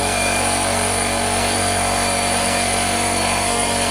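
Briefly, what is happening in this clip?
Vacuum cleaner motor running steadily, sucking up metal grinding dust.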